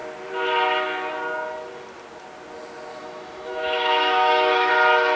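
Air horn of an approaching CN GP38-2 diesel locomotive sounding a steady chord, with two louder blasts: a short one about half a second in and a longer one from about three and a half seconds in.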